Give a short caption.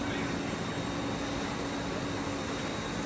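Steady drone of a circuit-board production line's machines on the factory floor, with a faint steady hum.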